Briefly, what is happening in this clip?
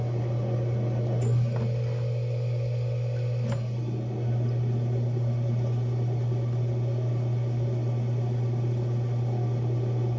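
Electric pottery wheel motor humming steadily as the wheel spins.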